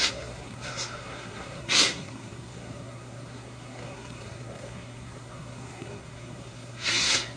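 Cat purring in a steady low rumble, with three short sniffs over it, the longest near the end.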